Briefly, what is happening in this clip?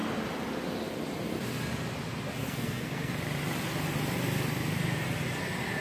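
Street traffic.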